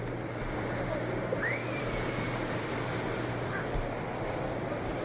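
Steady surf and wind noise on an ocean pier, over a constant low hum. About one and a half seconds in, a single bird call rises in pitch and then levels off.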